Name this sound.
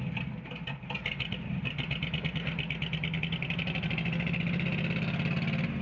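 truck engine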